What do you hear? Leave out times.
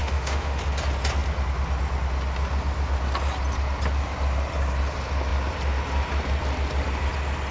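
Heavy diesel earthmoving machinery running: a deep, steady engine rumble with a faint high whine over it.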